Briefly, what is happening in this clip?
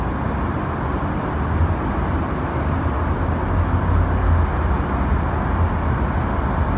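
Steady city traffic noise.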